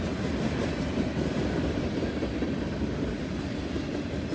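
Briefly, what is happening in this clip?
A long freight train's cars rolling steadily past at close range: a continuous low rumble of steel wheels on rail, with the clickety-clack of wheels crossing rail joints and switch points.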